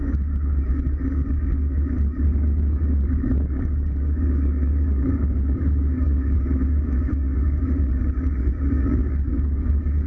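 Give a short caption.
Wind rushing over the microphone of a camera on a bicycle during a fast road descent: a loud, steady low rumble that does not let up.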